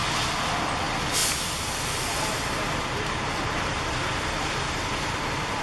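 Intercity coach's diesel engine running close by with a steady low rumble, and a short hiss of air-brake air nearly one and a half seconds in.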